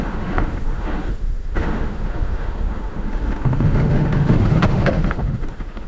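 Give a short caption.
Mountain bike riding fast down a dirt flow trail: wind buffeting the microphone over the rumble of knobby tyres, with scattered knocks and rattles as the bike hits bumps.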